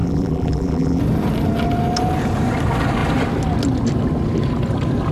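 Steady wind and water noise around a small boat drifting on open water, with a few faint clicks about one and a half and three and a half seconds in.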